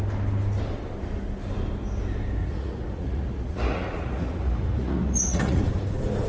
the city, the country & me: february 18, 2013